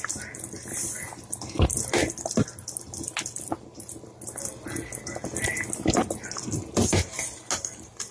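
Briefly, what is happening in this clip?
Broth dripping and splashing as a ladle of beef shank and bone is lifted from a stainless steel stockpot and stirred back in, with several sharp clinks of the metal ladle against the pot.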